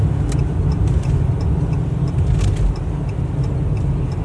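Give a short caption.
Steady low rumble of a car driving on a slushy, snow-covered highway, heard from inside the cabin.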